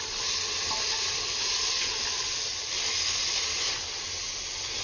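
Mushrooms and green peas sizzling in hot masala in an open pressure cooker, stirred with a silicone spatula. The sizzle swells and falls with the stirring strokes.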